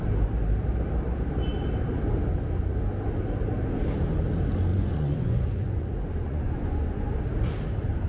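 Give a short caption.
Busy city street traffic.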